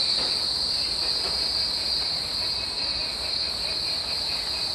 綠屋民宿, 埔里鎮桃米里 - Cicadas cry
In the morning, Birds singing, Cicadas cry, Frog calls, Rainy Day
Zoom H2n MS+XY
Nantou County, Taiwan, 27 August 2015, 06:12